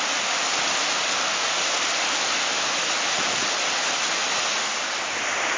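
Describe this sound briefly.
Steady rushing of water from a small waterfall cascading down rock steps in a moorland stream.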